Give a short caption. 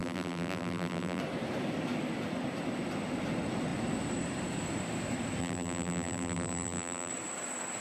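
Freight train of bogie covered wagons rolling past, steel wheels running on the rails.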